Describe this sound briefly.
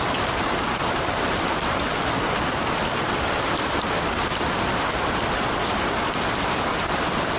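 Steady rain falling on a window: an even, constant hiss with many scattered sharp ticks of single drops.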